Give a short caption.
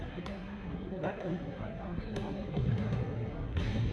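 Badminton rackets striking shuttlecocks in many sharp, irregular smacks from several courts at once, over a steady hubbub of players' voices in a large gym hall.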